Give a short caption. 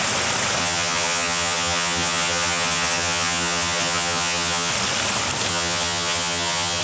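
Muddy water pouring over a cut earthen bank in small falls, a steady, unbroken rush.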